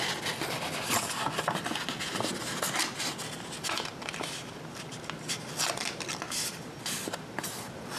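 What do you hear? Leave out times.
Folded slips of thin paper being unfolded and handled by fingers: a run of crisp, irregular paper rustles and crackles.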